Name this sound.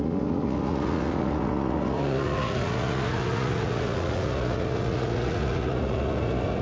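car engine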